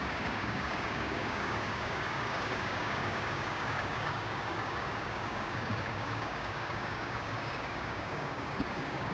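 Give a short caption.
OO gauge model trains running on the layout's track: a steady running noise of small motors and wheels on the rails.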